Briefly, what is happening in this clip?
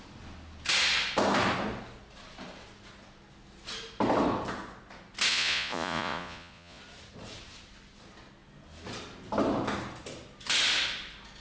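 Staple gun firing staples through canvas into a wooden stretcher frame.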